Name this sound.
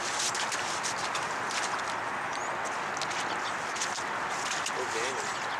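ambience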